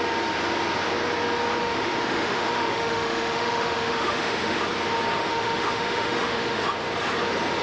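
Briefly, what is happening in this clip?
Steady machine noise with a constant whine, like an industrial vacuum or extraction unit, running without a break.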